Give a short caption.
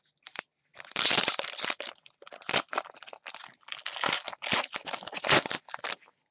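Foil wrapper of a Panini Prizm basketball card pack being torn open and crinkled by gloved hands.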